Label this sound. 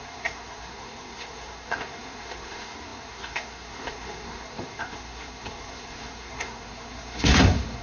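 relay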